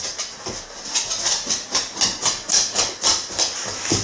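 A Goldendoodle's claws clicking on a wooden floor as it walks off: a faint, quick, irregular run of ticks.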